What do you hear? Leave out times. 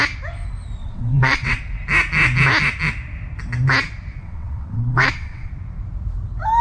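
Mallard-style quacking.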